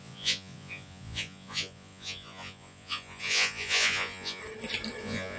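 Close-miked eating sounds: wet chewing and mouth clicks, then a crackly tearing as a puffed, fried poori is ripped apart by hand about three and a half seconds in, the loudest sound here. Near the end, a soft wet squish as a piece of poori is dipped into gravy.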